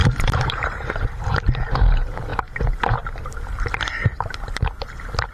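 Seawater sloshing and splashing close to the microphone, with irregular knocks and clicks.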